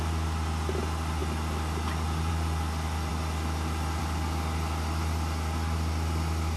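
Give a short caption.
Bobcat CT1025 sub-compact tractor's diesel engine running at a constant speed while its backhoe is worked, a deep, even hum.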